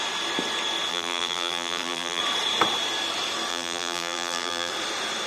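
Steady whir of a 0.5 HP electric water pump running and pushing water through plastic pipework, with water running from an opened tap. There is a light knock about two and a half seconds in.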